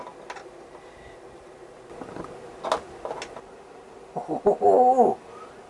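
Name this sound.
hand tool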